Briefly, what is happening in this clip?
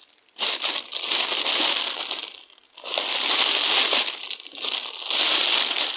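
Plastic snack wrappers crinkling in repeated bursts as a macaque monkey grabs and handles a pile of wrapped snack packets.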